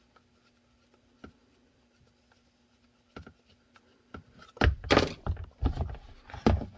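A few faint clicks of a hex key working a screw in a Kydex holster. From about four and a half seconds in come loud rustling and rubbing as a microfiber towel is worked over the holster, with handling knocks.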